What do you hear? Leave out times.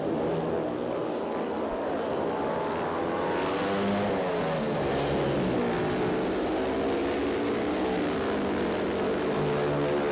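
Speedway motorcycles' 500cc single-cylinder methanol engines racing round a dirt oval, loud throughout. Their pitch keeps rising and falling as the riders throttle through the turns and down the straights.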